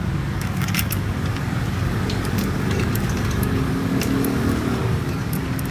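Steady low rumble of road traffic, with scattered small metallic clicks and plastic-wrap crinkles as a tubular handle is fitted onto a folding bed's steel frame by hand.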